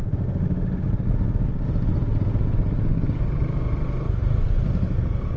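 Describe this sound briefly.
Suzuki motorcycle's engine running steadily under the rider at cruising speed, with wind and road noise.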